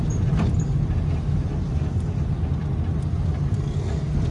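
Car driving in slow traffic, heard from inside the cabin: a steady low engine and road rumble, with a faint click about half a second in.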